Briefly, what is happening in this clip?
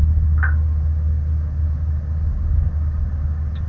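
Small boat motor running steadily, a low even hum that drives the boat along.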